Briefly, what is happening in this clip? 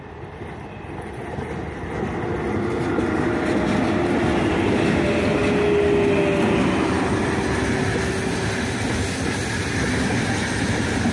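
A freight train with a 3ES5K 'Ermak' electric locomotive passing at speed.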